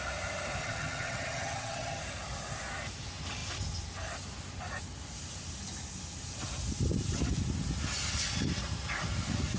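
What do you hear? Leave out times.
Vacuum cleaner running steadily with a loud rushing hiss as it sucks at the van's interior.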